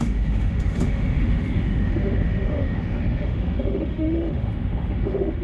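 Pigeons cooing: a low, warbling coo repeated several times from about one and a half seconds in, over a steady low rumble.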